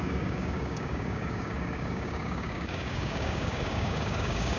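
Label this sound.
traffic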